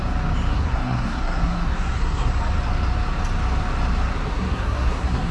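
City street traffic: a steady low engine rumble from road vehicles, with a faint steady whine above it.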